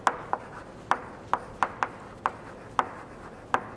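Chalk writing on a blackboard: a run of sharp taps as the chalk strikes and strokes the board, about nine in four seconds at an uneven pace.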